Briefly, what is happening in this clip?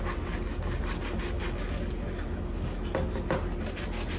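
Fillet knife cutting along the skin of a peacock bass fillet on a plastic cutting board, a steady scraping rasp as the blade saws between skin and meat to take the skin off.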